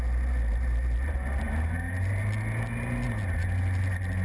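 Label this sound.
vehicle engine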